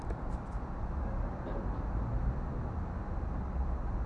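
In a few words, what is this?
background noise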